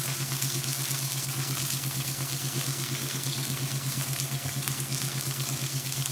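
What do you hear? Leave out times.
Marinated chicken pieces deep-frying in hot oil in a kadai.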